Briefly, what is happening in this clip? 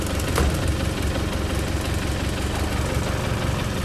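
A 1992 Land Rover Defender 90's four-cylinder turbo diesel idling, heard from inside the cab.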